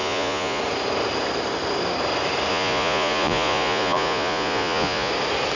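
Steady rushing outdoor background noise with a faint high-pitched tone running through it. There is a sharp click about four seconds in, with two softer knocks shortly before and after it.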